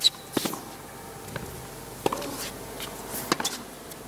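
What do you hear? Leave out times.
Tennis rally.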